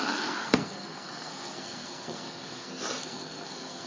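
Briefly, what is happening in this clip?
Hotpoint Ariston front-loading washing machine starting a cycle: a few button clicks and a short beep.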